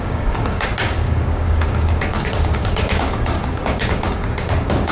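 Typing on a laptop keyboard: irregular key clicks with one louder tap about a second in, over a steady low hum.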